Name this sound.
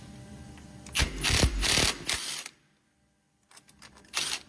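impact wrench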